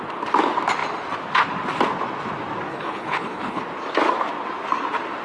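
Tennis ball struck back and forth with rackets in a rally: several sharp pops every second or two.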